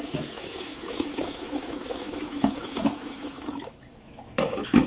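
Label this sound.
water tap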